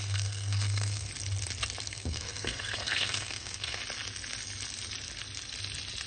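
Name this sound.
frying pan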